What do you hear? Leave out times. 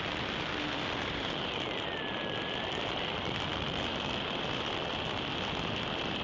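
Loud, steady rush of air with a small motor's high whine, heard from a camera carried aloft.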